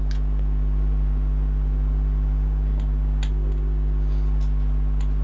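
Steady low electrical hum with a few faint taps of a marker against a whiteboard as it writes.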